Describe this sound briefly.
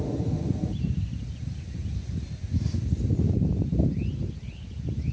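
Wind gusting on the microphone, with small birds chirping now and then.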